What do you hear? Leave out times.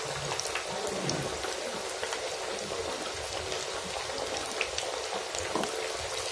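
Banana flower vadas deep-frying in hot oil: a steady sizzle scattered with fine crackling pops.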